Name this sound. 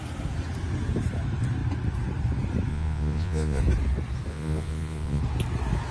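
car engine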